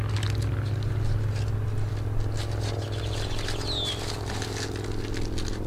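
Aluminium foil crinkling and crackling as it is crimped by hand around a piece of meat, getting louder about a second in, over a steady low hum.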